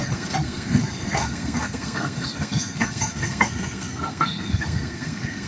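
Freight train wagons rolling past: a steady low rumble of steel wheels on rail, with scattered short clanks and squeaks.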